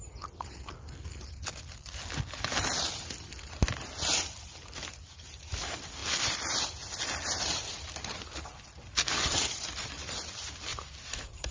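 Dry leaf litter, pine needles and twigs crackling and rustling in irregular bursts as the ground is cleared and dug with a small hand tool.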